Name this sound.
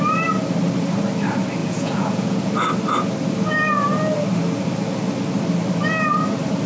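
cat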